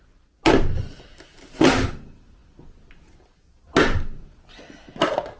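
Manual push-down vegetable dicer being forced shut four times, each a loud thunk as the onion is pushed through the dicing blade grid.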